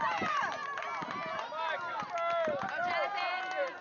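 Several spectators shouting and cheering at the same time, their high-pitched calls overlapping, a step quieter after a loud shout of encouragement ends at the start.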